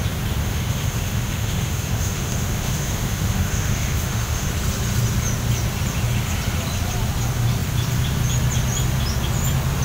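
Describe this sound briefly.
Garden ambience: a steady low background rumble with birds chirping.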